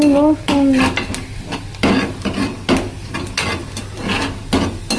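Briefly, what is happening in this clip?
A spatula stirring and scraping in a steel kadai of frying onions.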